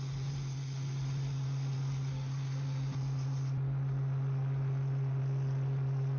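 Small benchtop wood lathe running with a steady motor hum as a wooden handle spins in it, with a hiss from the abrasive held against the turning wood. The hum cuts off suddenly near the end.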